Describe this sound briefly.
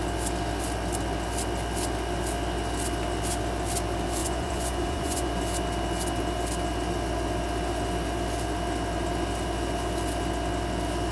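Steady mechanical hum and whir with a few steady tones in it, like a running fan or air-conditioning unit.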